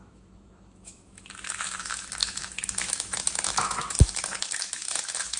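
Mustard seeds spluttering in hot coconut oil in a nonstick kadai: a dense patter of tiny pops and sizzle that starts about one and a half seconds in, the first stage of a tempering. One low thump about four seconds in.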